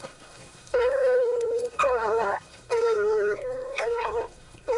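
A pack of Ariégeois scent hounds giving tongue on a hare's scent: a run of long, drawn-out bays starting about a second in, one of them rougher and harsher.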